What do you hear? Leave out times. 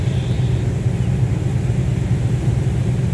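A passenger ferry's engines running with a steady low hum, heard from aboard the moving boat, under a constant rush of wind and water.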